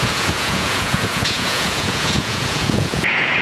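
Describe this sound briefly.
MP 59 rubber-tyred metro train running through a tunnel, heard from the front of the train: a loud, steady rush of tyres and running gear.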